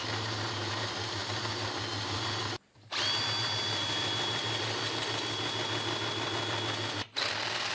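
Power drill boring into a semi truck's steel frame rail, the bit smoking as it cuts. It runs steadily with a high whine, stops briefly about two and a half seconds in and again near the end, then starts again each time.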